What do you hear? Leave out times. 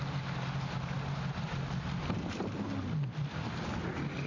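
Personal watercraft engine running at low speed over splashing water as the craft comes in and rides up onto a floating drive-on dock.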